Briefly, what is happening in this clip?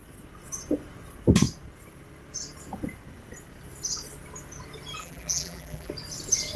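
Motorbike engine running at low speed as a steady low hum.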